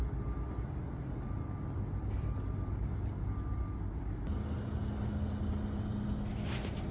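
Gas pilot flame of a raku kiln burner burning with a steady low rumble, while the safety valve is held open for the thermocouple to heat. A steady low hum comes in about halfway through.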